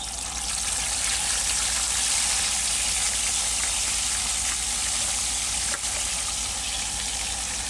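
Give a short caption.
Whole tilapia frying in a pan of hot oil.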